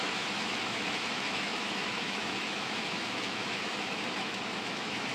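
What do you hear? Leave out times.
HO scale model freight train, led by a Life-Like Proto 1000 Southern Pacific NW-2 switcher, running around the track. It makes a steady rolling hiss of small metal wheels on the rails, with a faint even hum underneath.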